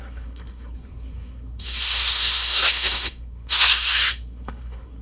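Compressed air blasted through a straw nozzle into a laptop's cooling fan and heat sink to blow out dust: one long hiss of about a second and a half, then a short one of about half a second.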